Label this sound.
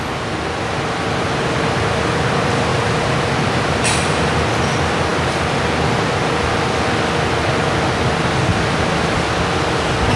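room noise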